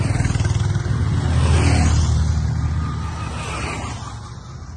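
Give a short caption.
Motorcycles passing close by one after another.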